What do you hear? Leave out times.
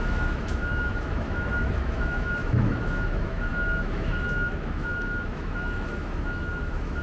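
A vehicle's reversing alarm beeping at one steady pitch, evenly repeated, over the low rumble of traffic and buses.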